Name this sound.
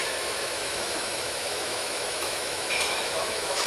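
car engine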